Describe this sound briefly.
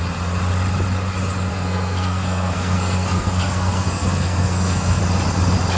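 Compact loader's engine running steadily as the machine drives across a field, a strong low hum.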